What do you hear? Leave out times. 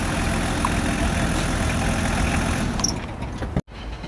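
A BMW 5 Series saloon drives slowly across a paved car park, its tyres and engine making a steady noise. After a sudden cut.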